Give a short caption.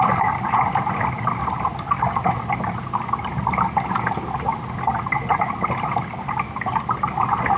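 Water gurgling and lapping against a plastic kayak hull as the boat moves.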